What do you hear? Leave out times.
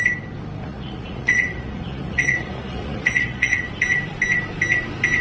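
Microwave oven keypad beeping as its buttons are pressed.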